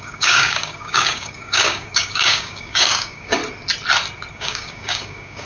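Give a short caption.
Close-up crunching and chewing of crispy pork rind (kaep mu).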